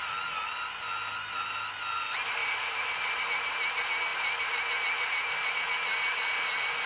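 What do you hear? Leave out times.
DeWalt cordless drill boring a 3/8-inch spade bit into softwood.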